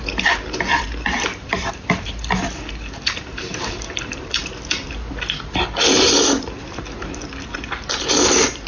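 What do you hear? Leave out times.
A person slurping noodles out of broth: about six loud, short slurps spread through, with wet chewing and mouth smacks between them.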